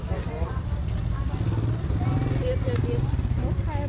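People talking at a busy market stall over a steady low rumble.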